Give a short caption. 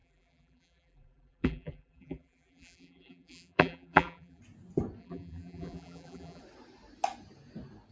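Scattered sharp knocks and clicks.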